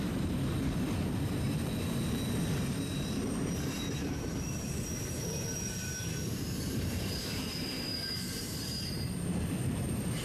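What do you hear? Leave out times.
Autorack freight cars rolling past: a steady rumble of steel wheels on rail, with thin, high-pitched wheel squeals that come and go throughout.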